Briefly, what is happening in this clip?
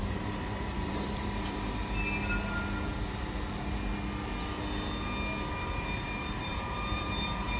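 SBB Re 460 electric locomotive pulling its train slowly into the platform.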